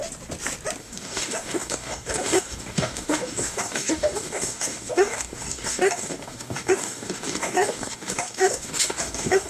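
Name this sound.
puppy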